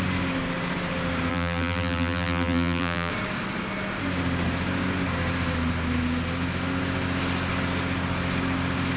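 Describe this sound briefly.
Cat 385C large hydraulic excavator at work: its diesel engine runs steadily, the note dipping and recovering a few times, under a whine that wavers in pitch.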